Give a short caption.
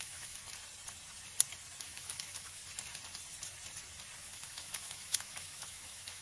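Creamy pasta sauce simmering in a frying pan, faint.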